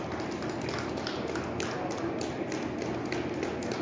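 Many light, irregular taps and clicks over a steady background hum.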